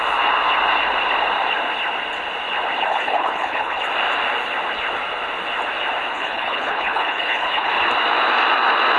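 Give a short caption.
Grundig portable shortwave radio tuned to 4575 kHz, its speaker playing a steady, hissy noisy signal.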